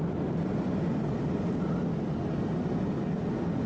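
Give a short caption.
Steady cabin noise of an MD-88 airliner on approach, from the airflow and its two tail-mounted JT8D turbofan engines: an even low rush that holds at one level throughout.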